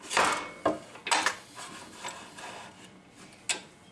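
A wooden board knocking and sliding against a drill press table as it is positioned under the bit: several sharp knocks, the loudest near the start, with rubbing in between.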